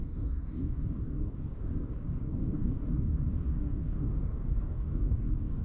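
Wind buffeting the microphone, a steady low rumble that rises and falls slightly. A small bird sings twice in the background, once at the start and again near the end, each time a quick run of high notes ending in a longer held note.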